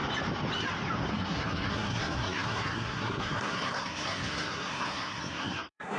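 Many broiler chickens squawking and clucking at once in a dense, continuous din, with wings flapping as birds are pushed down a metal chute. The sound cuts out for a moment near the end.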